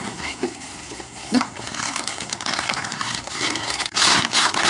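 Crusty baked pumpkin bread loaf crackling and crunching as it is broken apart by hand, a loud crackle starting about three and a half seconds in. Before that there are light handling noises and a single knock.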